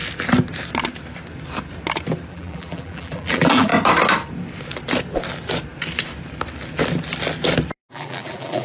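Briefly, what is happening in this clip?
Hands kneading, pressing and pulling apart slime, with soft crackling and tearing sounds.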